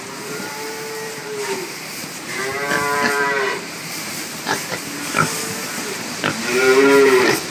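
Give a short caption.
Berkshire-Tamworth cross piglets calling from under a pile of hay.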